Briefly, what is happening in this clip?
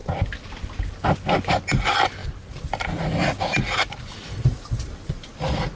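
Kitchen knife cutting the spines off a garambullo cactus stem on a plate.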